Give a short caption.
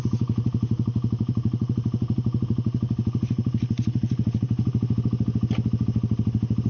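Motorcycle engine idling steadily, with occasional light clicks and knocks over it.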